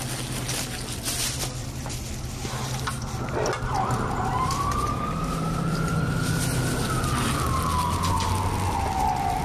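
Emergency vehicle siren wailing, starting about four seconds in with one slow rise and fall in pitch and then rising again near the end, over a low steady rumble. A single knock comes just before the siren begins.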